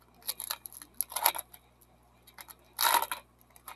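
Stiff baseball cards being flipped and slid against one another in the hands, crisp snapping and rustling in three short bursts: about half a second in, around a second and a half, and near three seconds.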